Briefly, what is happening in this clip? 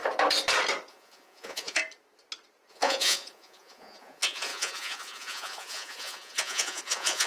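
A wire whisk beating a milk-and-flour mixture for a cream sauce.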